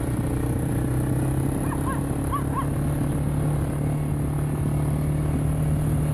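A four-wheeler (ATV) engine runs with a steady hum as it rolls along. Small dogs chasing it give three short yips about one and a half seconds in and a few sharp barks near the end.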